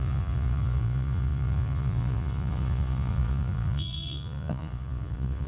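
Steady low rumble of a motorcycle ride in traffic, engine and road noise, with a short vehicle horn beep about four seconds in.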